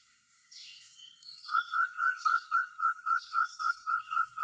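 Hill myna whistling a rapid run of short, rising notes, about four a second, that starts about one and a half seconds in. Fainter high chirps come before it.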